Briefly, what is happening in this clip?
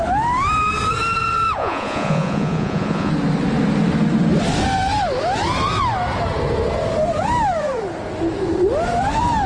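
Brushless motors and propellers of a 5-inch FPV racing quadcopter whining, the pitch swooping up and down with each throttle change.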